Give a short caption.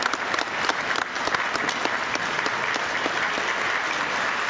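Sustained applause from a large audience, many hands clapping at once.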